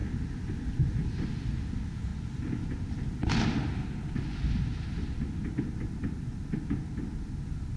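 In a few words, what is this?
fireworks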